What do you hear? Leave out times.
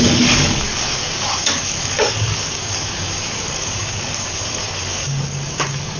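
Spinach omelette sizzling steadily in a non-stick frying pan.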